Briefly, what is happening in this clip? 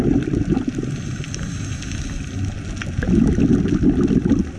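A scuba diver's regulator breathing, heard underwater.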